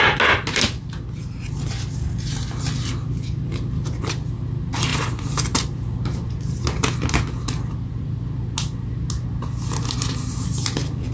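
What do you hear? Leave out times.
Trading cards being handled and slid into clear plastic sleeves: soft rustling and small clicks.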